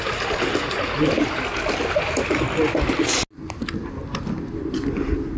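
Water splashing and trickling from a small fountain jet bubbling up in a swimming pool, cut off abruptly about three seconds in; after that, only quieter outdoor background with a few faint clicks.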